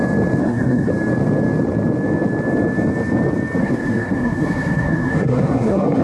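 New Holland TS115 tractor's diesel engine running steadily under load while pulling a plough, with a thin high whine over the drone that fades out near the end.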